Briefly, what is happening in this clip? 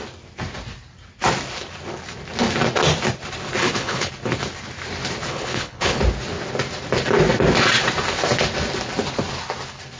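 Bubble wrap crinkling and rustling as a taped bubble-wrap parcel is handled and its packing tape cut and picked at, in irregular crackles and small knocks.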